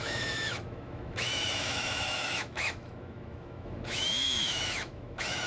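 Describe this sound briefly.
Cordless drill driving screws into 2x4 framing lumber.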